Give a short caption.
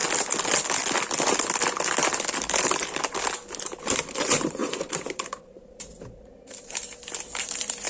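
Plastic snack packets (bags of corn sticks and a wrapped wafer bar) crinkling as they are handled and set down, in several bursts with short pauses between.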